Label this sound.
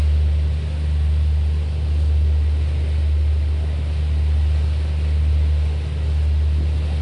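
boat engine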